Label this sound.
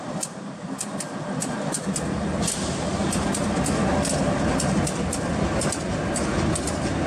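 freight train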